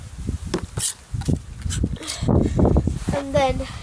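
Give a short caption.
Plastic trigger spray bottle squirted again and again, about a dozen short sprays of water mist into the box to make it damp.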